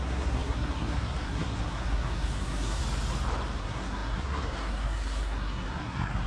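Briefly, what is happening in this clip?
Heavy truck's diesel engine droning inside the cab while cruising. After a brief dropout to silence, a Kenworth road train's diesel engine runs steadily as the prime mover and its trailers drive past, with three short air hisses.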